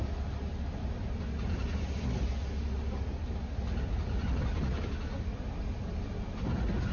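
ADL Enviro200 MMC single-deck bus running, heard from inside: a steady low engine and road rumble with rattly cabin noise over it.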